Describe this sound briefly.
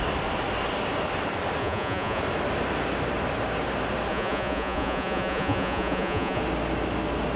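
HST train with Class 43 diesel power cars running slowly past on jointed track, engine drone with wheels and coaches rolling over the rails.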